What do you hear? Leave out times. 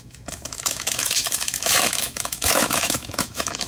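The wrapper of a 2023 Topps Chrome baseball card pack being torn open and crinkled by hand.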